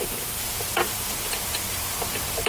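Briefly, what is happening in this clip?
Scattered small clicks and taps of hands fitting an H1 HID bulb and its wiring into the back of a headlight housing.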